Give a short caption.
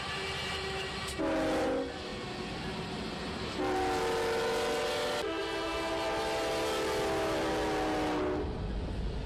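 Freight locomotive air horns sounding in long and short blasts at grade crossings, over the steady noise of trains passing.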